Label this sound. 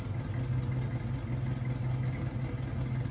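car engine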